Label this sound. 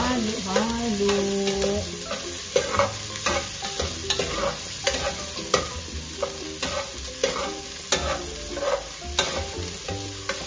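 sautéing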